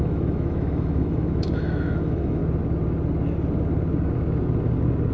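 Steady low background hum, with one brief sharp click a little under two seconds in.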